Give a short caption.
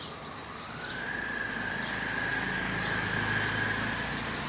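Road traffic: a motor vehicle's engine running and growing steadily louder as it comes near.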